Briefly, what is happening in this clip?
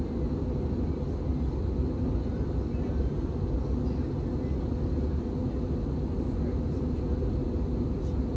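Steady, deep rumble inside the cabin of an Airbus A320-214 in descent: airflow over the fuselage mixed with the drone of its CFM56 turbofan engines.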